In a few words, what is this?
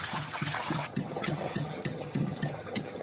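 stone pestle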